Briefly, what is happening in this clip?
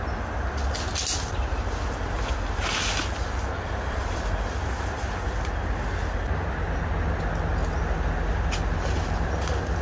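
Tent poles and tent fabric being handled, with a few sharp clicks as shock-corded pole sections snap together, over a steady low rumble.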